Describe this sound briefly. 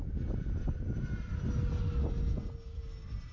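Twin electric ducted fans of a Freewing A-10 radio-controlled jet whining as it flies past.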